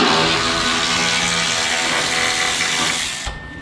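A handheld power tool runs steadily for about three seconds, then cuts off abruptly.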